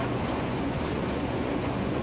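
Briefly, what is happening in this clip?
Search-and-rescue helicopter hovering close overhead during a winch hoist: a loud, steady rotor and engine drone.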